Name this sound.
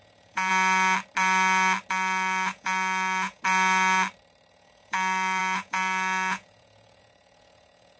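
fire alarm horn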